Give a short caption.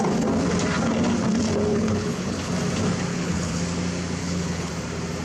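Diesel engines of hydraulic crawler excavators running under load as they dig rock and dirt, the engine note rising and falling as they work. A few sharp knocks of rock or bucket are heard.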